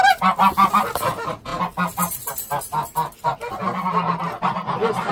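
Domestic geese honking over and over, many short calls in quick succession.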